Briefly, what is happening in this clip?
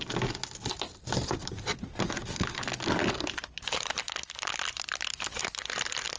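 Long fingernails clicking and tapping on a cardboard advent calendar, and a red plastic wrapper crinkling and crackling as it is handled and torn.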